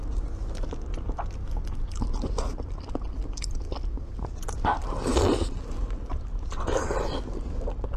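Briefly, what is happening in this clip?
Close-miked eating sounds of soft braised meat in chili-oil sauce: wet chewing and biting with many small mouth clicks, broken by several louder short wet sucking sounds.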